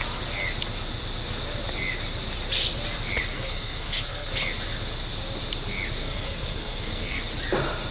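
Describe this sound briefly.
Rural outdoor ambience.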